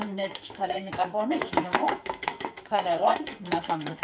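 A spoon stirring jam in a small glass bowl, clicking and scraping against the glass in quick, irregular taps.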